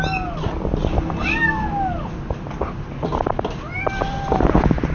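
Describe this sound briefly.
Kitten mewing over and over.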